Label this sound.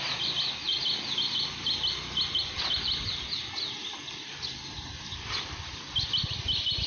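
bird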